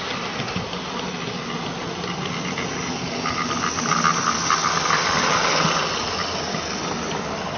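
OO gauge model steam locomotive and its coaches running past close by, a steady hiss and rattle of wheels on track that grows louder as the train nears, peaks about four to five seconds in as it passes, then eases off.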